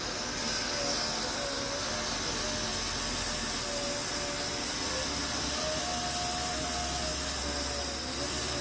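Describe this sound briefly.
Sawmill saw running through a hardwood log: a steady, loud machine noise with a wavering whine.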